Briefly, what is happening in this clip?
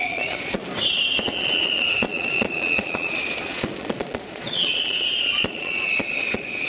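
A fireworks display going off in rapid cracks and bangs.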